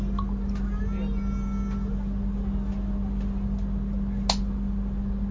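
Steady low hum inside a passenger train carriage, with faint voices in the background. A single sharp click comes about four and a half seconds in.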